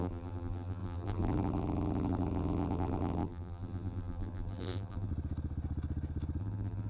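Honda CRF230F dirt bike's air-cooled single-cylinder four-stroke engine running under throttle, easing off briefly near the start and pulling again, then dropping to a steady idle about three and a half seconds in.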